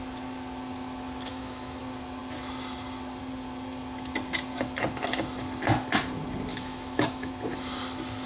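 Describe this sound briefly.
Small scattered clicks and taps of a screwdriver and loose metal parts being handled on a turntable's sheet-metal chassis during disassembly.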